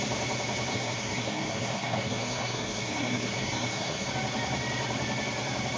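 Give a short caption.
Air compressor running with a steady hum, under the hiss of compressed air and paint from a gravity-feed spray gun.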